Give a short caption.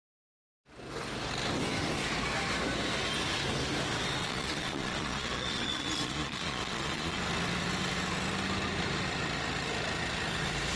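Heavy construction machinery at work.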